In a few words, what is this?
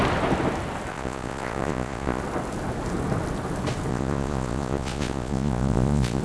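thunder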